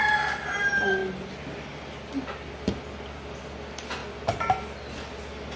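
A rooster crows once, a call of about two seconds at the start. Then come a few sharp snaps as fresh green bean pods are broken by hand.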